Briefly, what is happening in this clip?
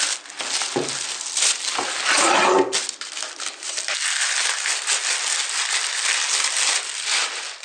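Plastic packaging crinkling and cardboard box flaps rustling as a boxed blender is unpacked by hand, with many small taps and knocks.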